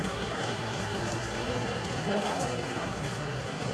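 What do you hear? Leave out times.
Burning wooden funeral pyre crackling steadily, with indistinct voices of people around it.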